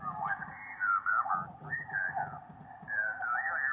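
Single-sideband voice from the Yaesu FTdx5000MP HF receiver on its speaker, squeezed through a 1.5 kHz DSP width with positive shift, so it sounds thin, with its top cut off near 2 kHz and little bottom end.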